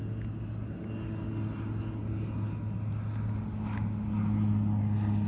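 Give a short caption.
An engine droning with a steady low hum that grows gradually louder as it comes closer.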